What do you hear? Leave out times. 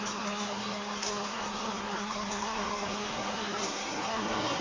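Steady running of food-plant machinery: a stainless wire-mesh conveyor and quick-freezer unit, with a steady hum and scattered light clicks.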